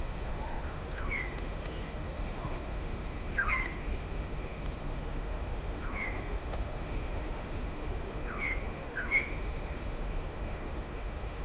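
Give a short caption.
Forest insects keep up a steady high-pitched drone.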